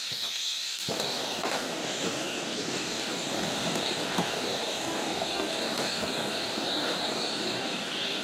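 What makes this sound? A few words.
gas stove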